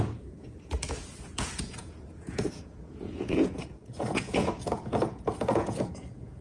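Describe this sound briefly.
Plastic ATV gas cap being unscrewed by hand and an aftermarket cap threaded onto the filler neck.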